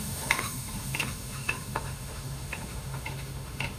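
Garlic and onion sautéing in a frying pan: a soft sizzle with a utensil stirring, tapping and scraping against the pan in scattered short clicks, over a steady low hum.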